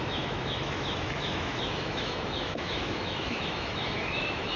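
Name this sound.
outdoor ambience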